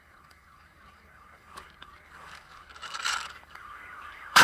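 Scoped airsoft sniper rifle firing once near the end, a sharp crack followed a moment later by a second short click. Before it there is a rustling scrape about three seconds in, over a steady warbling tone in the background.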